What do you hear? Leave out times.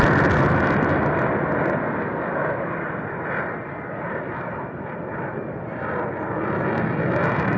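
Fighter jet flying past low overhead.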